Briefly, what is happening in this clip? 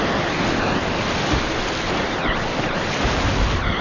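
Rushing whitewater of a river rapid heard from a kayak: a faint, steady hiss of churning water.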